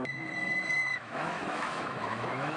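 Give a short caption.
Rally car engine revving hard, its pitch climbing and dropping repeatedly through gear changes and lifts as the car is driven around a tight tarmac turn.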